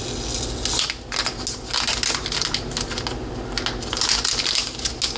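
Metallized anti-static bag holding a new 1.8-inch SSD, crinkling in irregular crackles as it is handled and unwrapped.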